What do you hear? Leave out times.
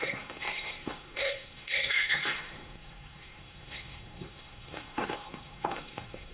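Chopped garlic and green chilies sizzling in butter in a pan while a wooden spatula stirs and scrapes through them in repeated strokes.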